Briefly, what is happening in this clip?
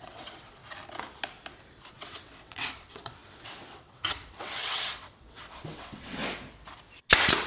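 A small pneumatic nailer fires nails into wooden molding, each shot a sharp crack.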